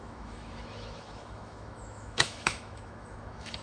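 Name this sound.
bow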